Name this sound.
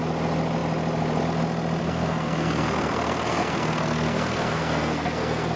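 car engine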